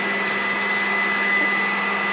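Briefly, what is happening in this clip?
Countertop blender running at full speed, chopping fresh broadleaf and fine leaf thyme in a little water.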